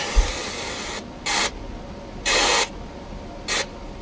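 XHDATA D-109WB portable radio's speaker giving FM hiss and short bursts of noise, cut off by quiet gaps, as the tuning knob steps through weak stations on the FM band. A light knock of the hand on the radio about half a second in.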